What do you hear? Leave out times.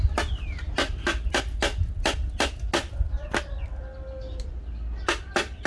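Long-nose pliers working a metal gas-stove part.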